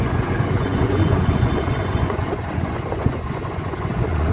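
Steady low rumble of idling vehicle engines and traffic, with no sharp events.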